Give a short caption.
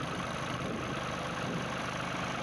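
Ford 445 loader tractor's three-cylinder diesel engine running steadily as the tractor drives about and works its front loader.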